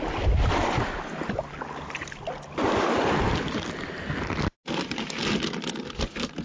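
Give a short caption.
Small waves washing up the shore and water sloshing as pieces of squid are rinsed in the shallows, with the crinkle of a plastic bag.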